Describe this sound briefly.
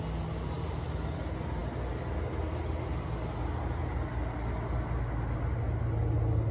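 Northern Ireland Railways diesel multiple unit pulling out of the platform.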